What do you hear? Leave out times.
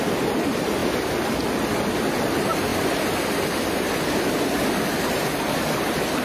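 Water rushing steadily in a shallow channel, a constant even noise that does not let up.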